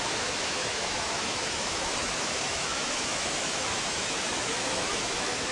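Steady rush of water from a waterfall and its rocky stream: an even hiss that neither rises nor falls.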